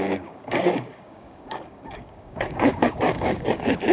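ProBoat Voracity-E RC speedboat's brushless electric motor and propeller worked in short throttle bursts, churning the water. There are two brief spurts, a lull, then a rapid pulsing run of several bursts a second in the second half.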